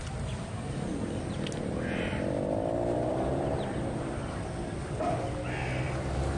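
Outdoor animal calls: short harsh calls about two seconds in and again about six seconds in, with a longer, lower drawn-out call between them.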